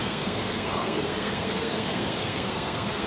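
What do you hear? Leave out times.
Water running and splashing steadily into a pond: an even, constant rushing hiss.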